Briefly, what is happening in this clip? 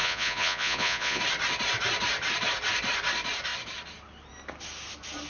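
Power sander working a surface.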